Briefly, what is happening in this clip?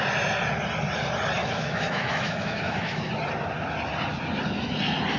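Black Horse Viper XL RC jet's 100 mm WeMoTec Midi EVO electric ducted fan at high power during fast passes.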